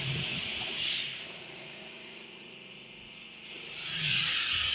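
High-pressure water jets of an automatic jet car wash gantry hissing against a car. The spray stops about a second in and starts again about four seconds in, with a faint motor hum underneath.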